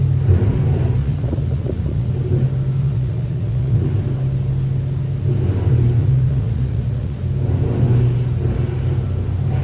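A steady low rumbling hum that holds through the whole stretch without words, shifting slightly about five and a half seconds in.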